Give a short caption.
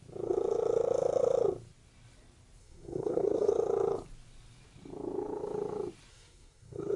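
Tabby-and-white domestic cat purring, resting with its eyes half-closed.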